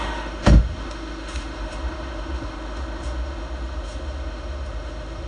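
A BMW car door slammed shut once with a single heavy thud, followed by a low steady rumble with a few faint ticks.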